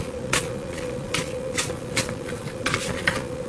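A tarot deck being shuffled by hand: soft, irregular card clicks and flicks, roughly two a second, over a faint steady hum.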